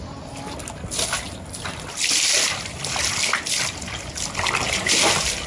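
Water splashing and dripping as chunks of raw beef are pulled out of a large aluminium pot of water. The splashes come in irregular bursts, loudest about two seconds in and again about five seconds in, and stop just before the end.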